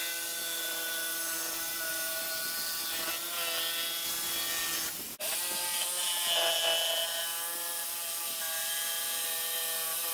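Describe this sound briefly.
Corded Ryobi jigsaw cutting thin 6 mm plywood.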